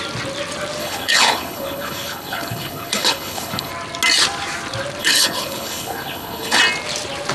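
A metal ladle scraping and clanking against an aluminium wok as shark meat and vegetables are stir-fried, about five loud strokes a second or so apart, each with a short ring. The food sizzles softly underneath.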